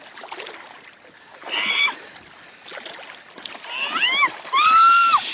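A woman shrieking in fright at a hooked fish splashing in the water: short rising cries from about three and a half seconds in, then long high shrieks near the end, over a hiss of moving and splashing water.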